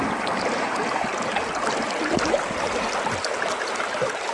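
Water sloshing and splashing as people wade waist-deep through a flooded river.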